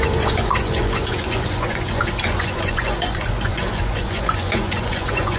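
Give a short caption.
A metal spoon stirring a thin egg batter in a ceramic bowl.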